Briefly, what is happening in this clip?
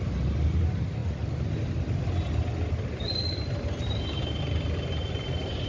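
Riding a motorcycle through city traffic: a steady low rumble of engines and road.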